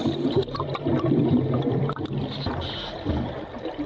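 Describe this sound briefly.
Scuba breathing underwater: exhaled bubbles gurgling and bubbling from a diver's regulator.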